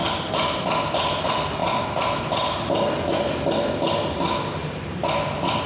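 Knife chopping breaded fried chicken fillet on a wooden cutting board, in steady knocks about three a second, with a short break near the end.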